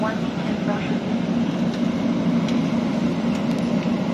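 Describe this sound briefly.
A city bus in motion heard from inside the passenger cabin: a steady low drone of engine and road noise that holds even throughout, with brief snatches of voices over it.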